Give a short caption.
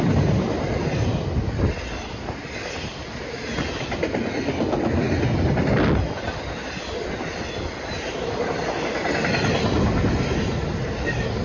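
Intermodal freight cars rolling past at close range, their steel wheels clattering over the rail joints with some wheel squeal.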